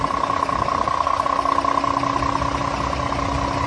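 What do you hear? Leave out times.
Scania R450 tractor unit's 13-litre inline-six diesel idling steadily.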